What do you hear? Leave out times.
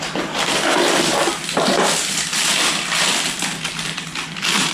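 Cardboard box and plastic wrapping rustling and crinkling as a finderscope is unpacked by hand.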